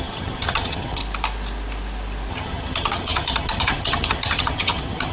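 Typing on a computer keyboard: a few scattered keystrokes, then a quick run of keys from about three seconds in, over a low steady hum.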